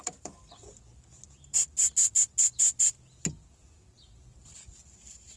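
A small brush scrubbing corrosion off a neutral safety switch's wiring connector in seven quick hissing strokes, about five a second, after a brief hiss at the start. A single sharp knock follows just after the strokes.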